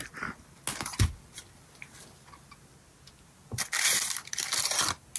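Small snips clicking shut a few times about a second in, cutting at the lace lining of a miniature metal doll's cradle. Near the end comes a short stretch of tearing and rustling as the lace lining is pulled free of the metal.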